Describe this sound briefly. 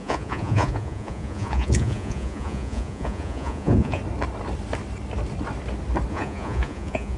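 A person chewing and biting food close to the microphone, with many small irregular sharp clicks and mouth noises.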